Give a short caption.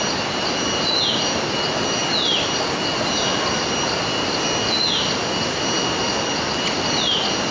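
Tropical forest ambience.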